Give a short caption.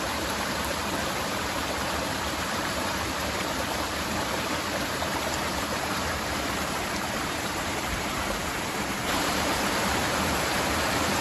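Small waterfall spilling into a rocky stream pool.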